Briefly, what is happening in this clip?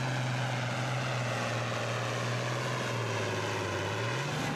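International Harvester farm tractor's turbocharged diesel engine running hard under load while pulling the sled.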